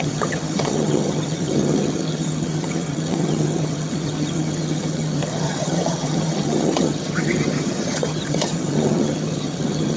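Boat motor humming steadily at low speed, with two sharp clicks in the second half.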